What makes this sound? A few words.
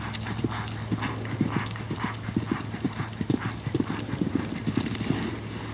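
horse hooves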